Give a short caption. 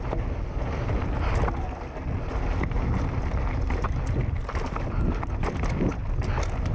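Wind buffeting the action-camera microphone while a downhill mountain bike rolls fast over a dirt trail, with tyre noise and frequent clicks and rattles from the bike over bumps.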